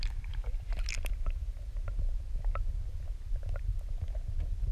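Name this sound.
water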